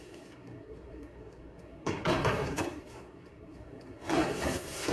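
Glass baking dish being slid into a countertop electric oven and the oven door shut: two loud scraping clatters about two seconds apart, each lasting under a second.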